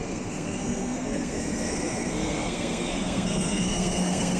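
Electric motor and gearbox of a battery-powered children's ride-on toy car whining, with several rising glides in pitch as it speeds up. A low steady hum comes in about three seconds in and grows louder toward the end.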